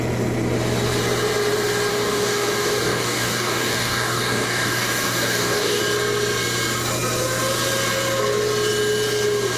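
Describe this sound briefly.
Bandsaw running and cutting a curve in a walnut frame piece, a steady hum under a whine that breaks off and returns several times as the wood is fed and turned through the blade.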